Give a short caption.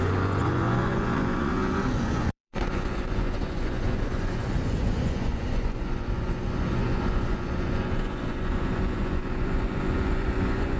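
Bajaj Pulsar NS200's single-cylinder engine accelerating hard.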